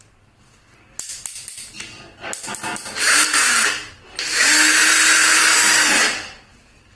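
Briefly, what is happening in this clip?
Foster FK 38-21 21V cordless drill run in about eight short bursts on the trigger.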